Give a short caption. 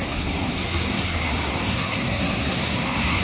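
Double-stack intermodal freight cars rolling past on the rails: a steady rumble and clatter of steel wheels.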